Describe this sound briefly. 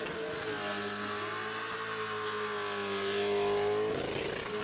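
Supercharged Holden Commodore burnout car's engine held at high revs during a burnout, its pitch wavering with repeated dips and recoveries, over the noise of spinning tyres.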